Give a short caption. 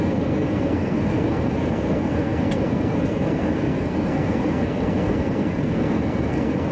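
Steady cabin noise of a jet airliner on final approach, heard from inside the passenger cabin: engines and rushing air, an even low roar that holds level throughout.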